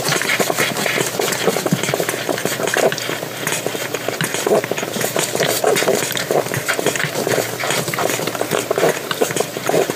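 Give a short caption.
West Highland White Terrier puppies nursing from their mother: faint, quick, irregular suckling clicks and smacks.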